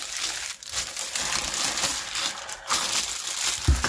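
Clear plastic wrap crinkling as it is pulled off a rolled diamond-painting canvas and crumpled in the hand, with a single thump near the end.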